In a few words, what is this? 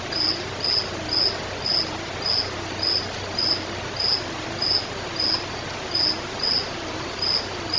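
cricket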